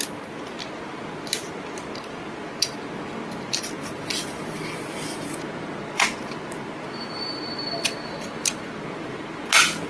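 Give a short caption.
Scattered sharp clicks and taps of a Koh-I-Noor plastic lead-refill case being handled, its clear sliding lid closed over the 2 mm leads.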